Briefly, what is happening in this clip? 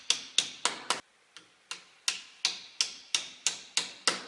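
Hammer blows on a glued teak door-frame assembly, knocking the joints home.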